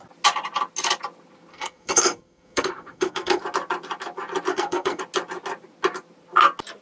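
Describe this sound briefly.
Metal clatter and scraping as a steel block is set in a machine vise.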